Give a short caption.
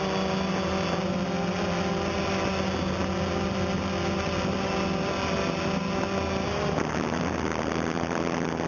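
Small quadcopter drone's electric motors and propellers buzzing steadily as it flies. The pitch of the buzz shifts several times as it climbs and manoeuvres, with wind noise on the microphone.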